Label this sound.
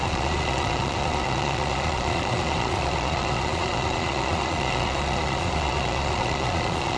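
machine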